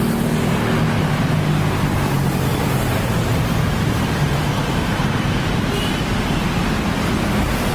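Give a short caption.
Steady city traffic noise from a busy multi-lane avenue: cars and buses passing.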